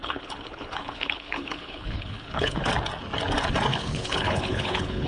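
Mountain bike coasting downhill on a loose gravel trail: tyres crunching over stones and the bike rattling with many scattered clicks. A deeper rumble sets in about two seconds in.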